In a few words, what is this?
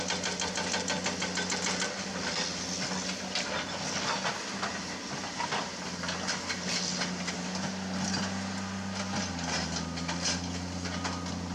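rock breaker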